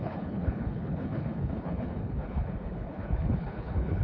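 Empty coal hopper cars of a fast freight train rolling past at speed: a steady rumble of steel wheels on rail, with many light clacks running through it.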